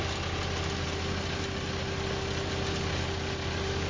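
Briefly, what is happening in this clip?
Skid steer loader's engine running steadily while powering a bale slicer attachment that is shedding shredded bale material through its grate.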